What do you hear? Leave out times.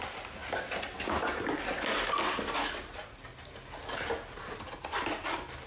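Small hard objects being handled and set down: irregular clinks, clicks and knocks.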